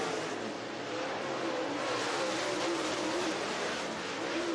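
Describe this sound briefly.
Several dirt super late model race cars running hot laps on a dirt oval, their V8 engines rising and falling in pitch as they accelerate and ease off through the turns. The sound is continuous.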